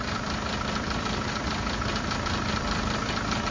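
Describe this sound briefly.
SsangYong Korando Sports four-cylinder diesel engine idling with a rapid, steady, repeated knocking noise, which the owner calls a 쾅쾅쾅 bang. The owner asks whether it comes from the timing chain or the external belt auto-tensioner.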